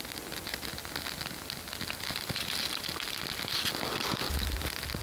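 Birch bark tinder catching in a small stick campfire, crackling with many small sharp pops. A low rumble comes in about two-thirds of the way through.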